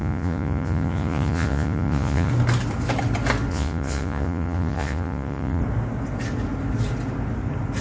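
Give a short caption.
A steady low machine-like hum, with scattered light clicks and taps.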